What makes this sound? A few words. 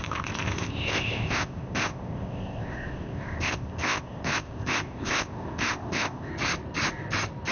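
spray can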